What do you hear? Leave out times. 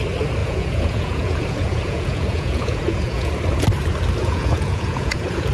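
Shallow creek running steadily over rocks. A few sharp clicks stand out.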